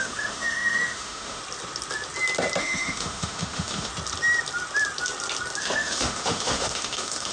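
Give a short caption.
A person whistling a slow, wandering tune, one note at a time.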